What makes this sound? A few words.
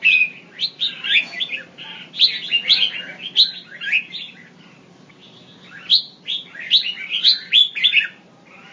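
bulbul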